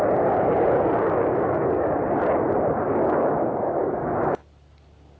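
Jet engine roar from Blue Angels F/A-18 Hornets flying overhead. It is loud and steady and cuts off suddenly about four-fifths of the way in, leaving a faint low hum.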